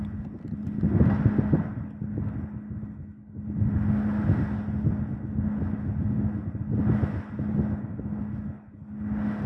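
A rumbling background noise that swells and fades in several waves, over a steady low hum.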